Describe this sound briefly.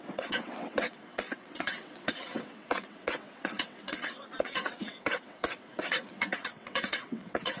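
Utensil stirring and clinking in a bowl: a quick, irregular run of sharp clicks and scrapes.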